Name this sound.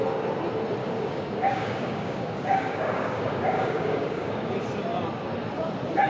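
dog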